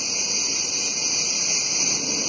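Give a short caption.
Chorus of cicadas buzzing steadily, a continuous high-pitched drone without pauses.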